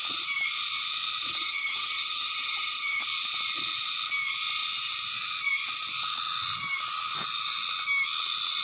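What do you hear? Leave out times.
Insect chorus.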